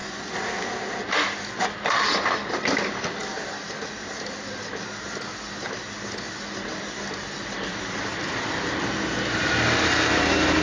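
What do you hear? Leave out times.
Colour printer running as it prints sheets of business cards.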